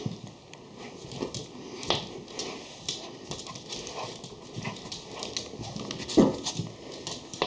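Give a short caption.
A schipperke and a pinscher tussling over a plush toy on a wooden floor: irregular clicks and taps of claws and paws.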